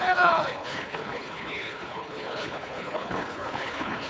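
A loud shouted call on the pitch about half a second in, then steady outdoor background of crowd chatter and players running during a street-football game.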